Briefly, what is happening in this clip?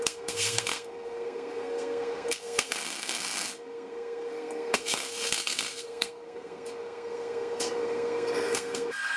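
MIG/MAG welding arc crackling and sputtering in short, irregular bursts as spots are welded onto thin sheet steel, with a filler rod fed into the weld by hand.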